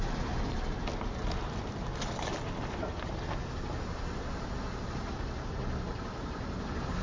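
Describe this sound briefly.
Car engine running low while the tyre rolls onto a durian.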